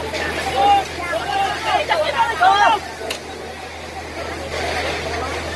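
People's voices talking and calling out, busiest in the first half, over a steady low hum.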